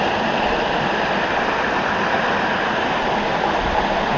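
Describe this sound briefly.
Small creek cascading down a rock channel.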